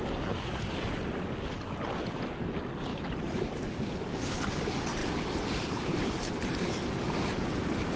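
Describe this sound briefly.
Wind buffeting the microphone over the sound of sea waves and water washing around a kayak, a steady loud rush throughout.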